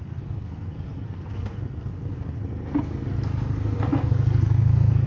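An engine running steadily, swelling louder over the last couple of seconds, with one sharp click about two and a half seconds in.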